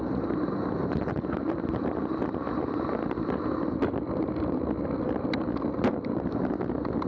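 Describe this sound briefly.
Steady noise of riding a fat bike along a packed-snow trail: wide tyres on snow and wind on the action camera's microphone, with scattered sharp clicks and knocks from bumps.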